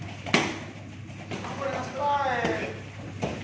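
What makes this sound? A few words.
strike impact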